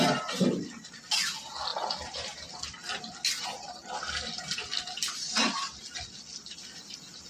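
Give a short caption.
Metal spoon stirring a watery Malabar spinach curry in an aluminium kadai: wet stirring with repeated sharp clinks and scrapes of the spoon against the pan.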